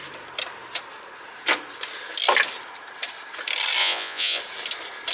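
Ratchet wrench turning a socket on a throttle body bolt as it is tightened: scattered clicks and short rasping runs of the ratchet pawl, the longest about two and three and a half seconds in.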